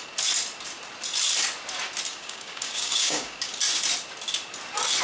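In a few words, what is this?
shackles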